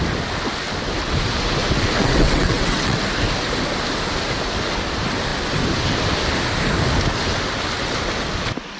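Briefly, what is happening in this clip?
Rushing river water around a packraft, with wind buffeting the microphone.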